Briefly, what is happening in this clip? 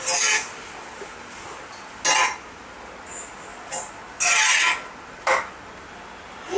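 Metal slotted spatula scraping and knocking against a cast-iron tawa as a flatbread is pushed about and flipped.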